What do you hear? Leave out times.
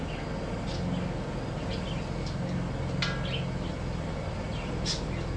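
Small birds chirping in short calls over a steady low hum.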